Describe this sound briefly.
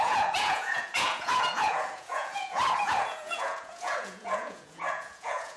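Several dogs barking and yipping at once, a loud, almost unbroken run of overlapping high barks.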